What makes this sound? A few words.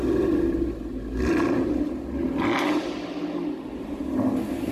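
car exhaust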